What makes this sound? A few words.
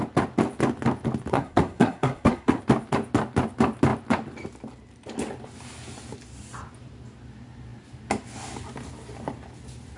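packaging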